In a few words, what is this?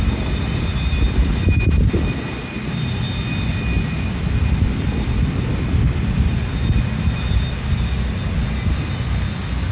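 wind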